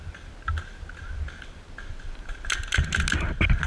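Paintball markers firing: a quick run of sharp pops, about eight in little more than a second, starting about two and a half seconds in.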